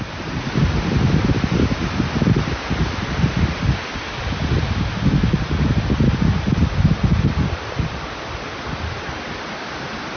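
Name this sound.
wind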